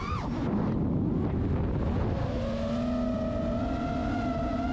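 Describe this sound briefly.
GEPRC Mark 5 five-inch FPV quadcopter's brushless motors and propellers whining with the throttle: the pitch dips.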